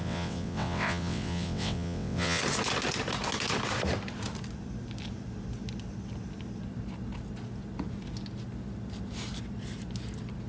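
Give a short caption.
Kitchen utensils and dishes clinking and scraping in short, scattered bursts.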